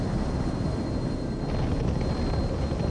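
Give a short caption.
Low, steady rumble of a Formula E electric race car on the move.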